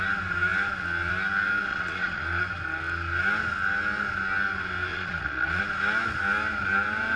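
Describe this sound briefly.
Snowmobile engine revving up and down as the sled rides over snow, with a steady high whine throughout.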